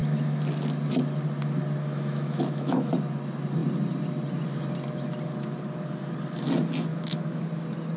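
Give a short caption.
Bait knife cutting skipjack herring into chunks on a board, giving scattered knocks and taps as the blade goes through the fish and hits the board. A steady low hum runs under it.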